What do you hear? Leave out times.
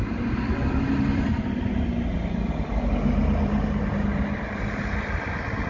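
Diesel city bus engine running as the bus drives past and pulls away.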